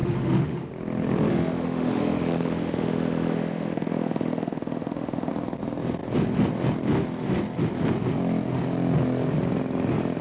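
Motor scooter engine running steadily under load as the scooter is ridden hard over rough, bumpy ground.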